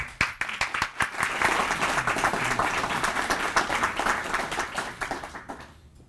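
Audience applauding: many hands clapping together, building over the first second or two and dying away near the end.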